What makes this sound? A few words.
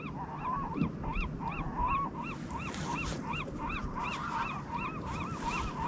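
bird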